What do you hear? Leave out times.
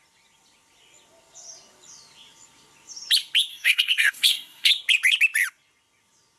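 Red-whiskered bulbul singing.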